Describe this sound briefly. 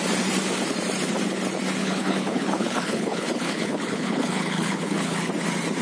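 Steady traffic noise of motorbikes and cars crawling through a jammed street, with a continuous engine hum underneath.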